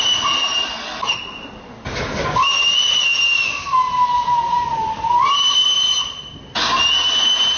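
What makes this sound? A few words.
steam whistle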